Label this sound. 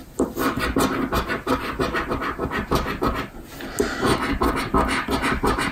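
scratchcard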